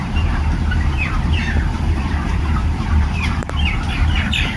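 A large flock of young broiler chickens peeping, with many short falling peeps overlapping, over a steady low hum. There is a sharp click about three and a half seconds in.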